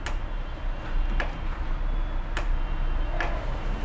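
Four short, sharp clicks about a second apart over a steady low hum, as the LED TV is handled at its power controls while it is switched off and back on.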